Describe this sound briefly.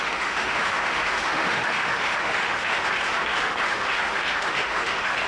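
Audience applauding, many hands clapping at once.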